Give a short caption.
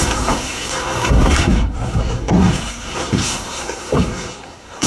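Footsteps crunching and scuffing over rubble and broken debris on a floor, with irregular knocks and scrapes.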